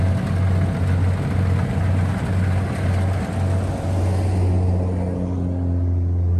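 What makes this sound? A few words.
combine harvester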